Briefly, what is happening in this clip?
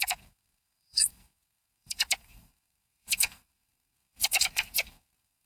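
Mouse squeaking.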